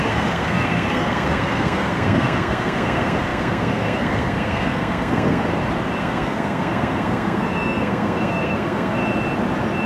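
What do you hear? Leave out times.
NJ Transit multilevel commuter train, pushed by an ALP-46A electric locomotive, rolling into a station and slowing.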